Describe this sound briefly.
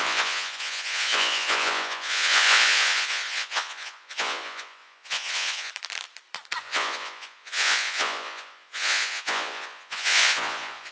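Fireworks going off in quick succession.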